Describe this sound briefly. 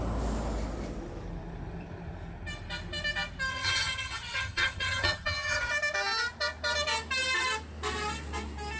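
Heavy road traffic with a steady engine rumble.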